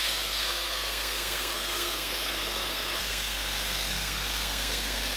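Plasma cutter cutting through steel plate overhead: a steady, loud hiss of the air jet and arc that does not break as the torch works round the hole.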